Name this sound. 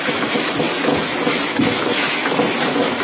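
whiteboard eraser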